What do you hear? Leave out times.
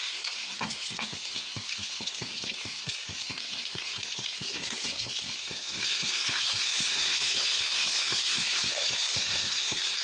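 Besan-battered chicken pakoras deep-frying in hot oil.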